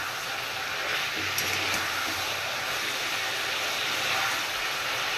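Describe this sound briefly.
Fried parshe fish sizzling steadily in hot oil and green chilli paste in a metal wok.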